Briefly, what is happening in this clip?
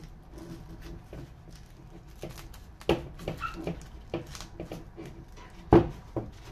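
Scattered handling knocks and clicks as a metal fuel rail and its fiberglass heat-shield blanket are worked by hand on a wooden table.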